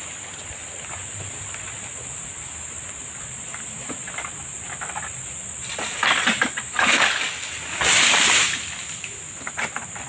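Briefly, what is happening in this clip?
Egrek (sickle blade on a long pole) hacking at an oil palm crown.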